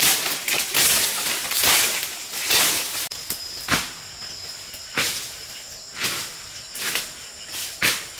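Footsteps crunching and rustling through leaf litter and undergrowth, denser at first, then about one a second. From about two and a half seconds in, insects buzz steadily at a high pitch beneath the steps.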